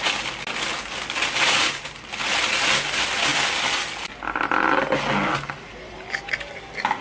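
Thin plastic carrier bag rustling and crinkling as it is untied and pulled open around a takeout container. About four seconds in, the container's clear plastic lid squeaks and clicks as it is pried off.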